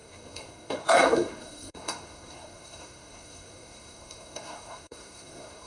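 Metal ladle stirring and scooping thick mutton curry in an open pressure cooker, with a loud clank about half a second in and quieter stirring after.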